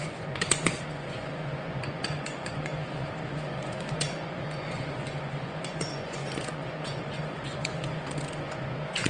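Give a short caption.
A wrench clicking and metal tools handled on the wheel bolts as the through-bolts of a split aircraft main wheel are torqued.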